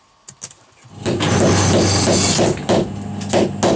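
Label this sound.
power tool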